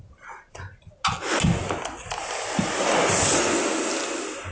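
Hose-fed steam iron giving a burst of steam: two sharp clicks, then a hiss of about three seconds that swells and fades out near the end.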